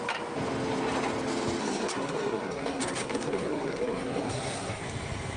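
Deck winch hauling the scallop dredge's wire rope: a steady mechanical hum that starts about half a second in and cuts off about a second before the end, with a couple of sharp clanks. Wind and sea noise follow.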